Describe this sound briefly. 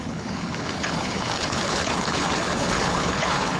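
Hand hedge shears snipping through a hedge.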